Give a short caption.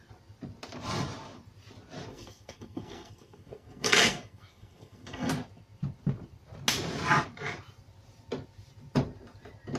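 Irregular clunks, knocks and short scrapes from a 29-inch CRT television's plastic cabinet being handled and shifted on a wooden workbench. There are about a dozen of them.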